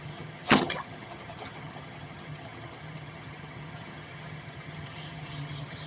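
Garden ambience with a steady background hiss, broken about half a second in by one sharp knock followed by a couple of smaller clicks, and a brief high bird chirp near the end.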